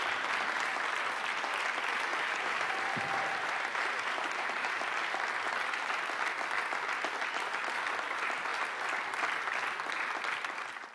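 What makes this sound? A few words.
applause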